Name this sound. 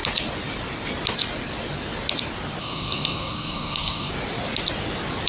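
phone screen tap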